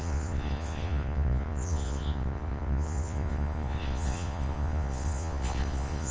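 Small birds calling in short, high chirps every second or so over a steady low rumble, with a few soft clicks from hands working the fishing tackle.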